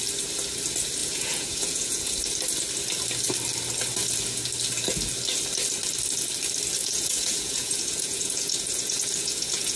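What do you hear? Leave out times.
Bacon sizzling and crackling as it fries in an enameled cast iron Dutch oven.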